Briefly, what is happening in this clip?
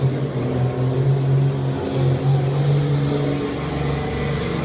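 Pro Farm class pulling tractor's turbocharged diesel engine running hard at full throttle as it drags a weight-transfer sled down the track.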